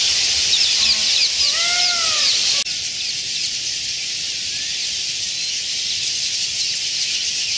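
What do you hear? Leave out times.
A large flock of bulbuls chattering in palm fronds: a dense, high, continuous twitter of many overlapping quick notes.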